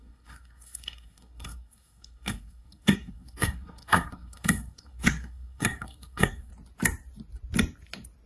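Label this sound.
slime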